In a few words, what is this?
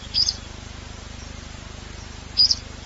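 lapwing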